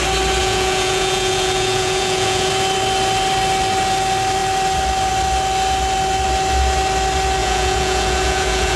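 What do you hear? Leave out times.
CNC router spindle milling a wooden sheet: a steady whine over a loud rush of cutting noise.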